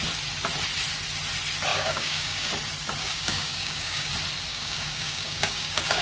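Chopped onions and green chillies sizzling in oil in a frying pan as a metal spatula stirs them, with a few short scrapes and taps of the spatula against the pan.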